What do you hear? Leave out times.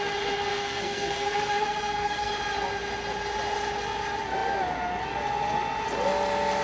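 Radio-controlled speedboats running flat out on a pond, their motors giving a steady high-pitched whine.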